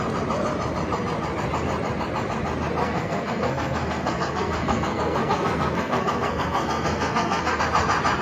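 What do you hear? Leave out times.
Model train running past on the layout.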